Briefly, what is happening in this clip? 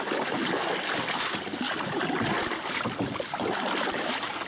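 Kayak paddles dipping and splashing, with water washing along the plastic hull, and a few short knocks scattered through it.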